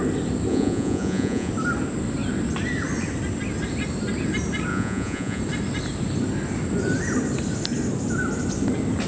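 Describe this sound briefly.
Wild birds calling outdoors: many short calls over a steady low rumble and a thin, steady high whine.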